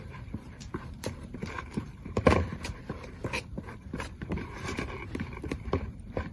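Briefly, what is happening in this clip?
Irregular clicks and taps of long metal kebab skewers knocking against a blue enamel bowl as raw potatoes are pushed onto them with a small knife.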